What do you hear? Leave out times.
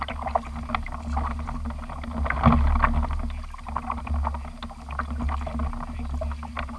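Water lapping and splashing around a kayak, with a steady low wind rumble on the microphone and a few sharp knocks.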